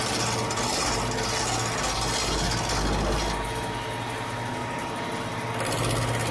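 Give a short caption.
Hand chisel cutting a spinning wooden blank on a wood lathe: a continuous rasping scrape of the tool on the wood over a steady low hum.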